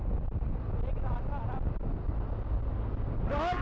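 Wind rushing over the microphone and a small motorcycle engine running at road speed, a steady low rumble. Near the end a person starts a loud, long shout.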